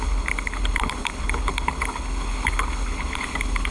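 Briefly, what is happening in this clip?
Dirt bike ridden over a wet, rocky trail: a steady muffled low rumble with frequent short knocks and rattles as the bike bounces over rocks.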